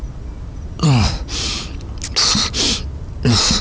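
A man's pained, heavy breathing: three gasping breaths about a second and a quarter apart, each a short falling voiced catch followed by a breathy exhale.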